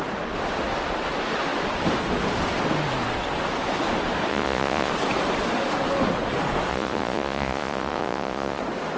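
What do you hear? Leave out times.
Steady rush of creek water flowing around a kayak.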